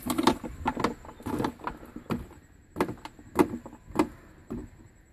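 Woven bamboo fish trap shaken and knocked against a plastic jug to tip the catch out: a run of about a dozen irregular knocks and rattles, thinning out near the end.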